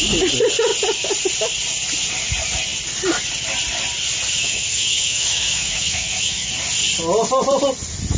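A steady high-pitched hiss that cuts off suddenly about six and a half seconds in, with brief bursts of voices over it near the start and the end.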